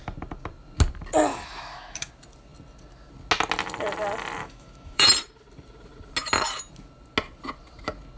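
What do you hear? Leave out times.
A metal spoon clicking and scraping against a fidget spinner while prying at one of its bearings to pop it out. There are irregular sharp clinks.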